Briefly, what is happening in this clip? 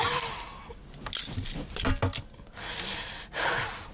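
A woman panting, gasping and straining as she struggles against her restraints.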